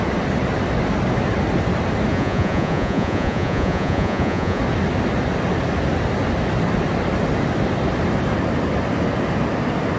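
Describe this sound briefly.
Mountain stream rushing over and between boulders in small rapids: a steady, even rush of water.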